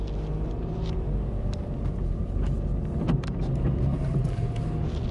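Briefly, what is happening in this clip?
Car running, heard from inside the cabin: a steady low rumble of engine and road noise, with a few light clicks.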